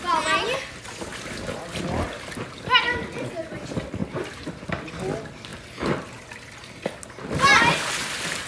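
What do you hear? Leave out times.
Children shouting and squealing in a swimming pool, with water splashing.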